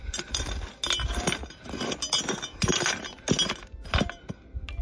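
Digging in stony ground: about ten irregular sharp knocks and clinks of a tool and scoop against stones and gravel. A short metal-detector tone sounds near the end.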